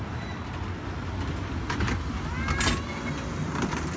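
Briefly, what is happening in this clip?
Small children's ride-on train running on its narrow track.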